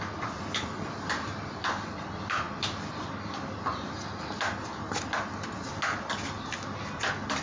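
A metal spoon stirring a chopped tomato and spice mix in a bowl, clinking and scraping against the sides in irregular clicks about two a second.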